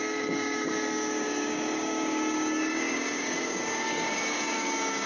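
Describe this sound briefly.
Electric motor of a level-crossing barrier running with a steady whine as it raises the arm after the train has passed.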